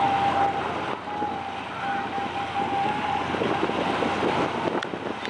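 Fishing boat's diesel engine running as it motors past, under wind on the microphone, with a steady high tone that breaks off about half a second in and comes back. A sharp click about four and a half seconds in.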